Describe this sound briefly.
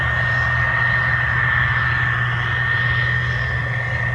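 Combine harvester and tractor with grain cart harvesting corn, heard from a distance: a steady engine drone with a steady high-pitched whine over it.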